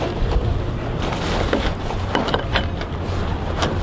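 Scattered light clicks and knocks of gaff-jaw and strap hardware being handled at the mast, about six in four seconds, over a steady low rumble.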